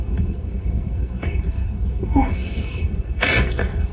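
Hands working through hair with hair extensions: faint clicks and rustles, then one short, loud rasp about three and a half seconds in. The hair extensions make the rasping noise as the hands pass through.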